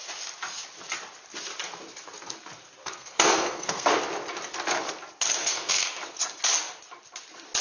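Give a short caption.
Airsoft rifles firing in rapid bursts of sharp clicks and cracks, with BBs striking hard surfaces in a small room.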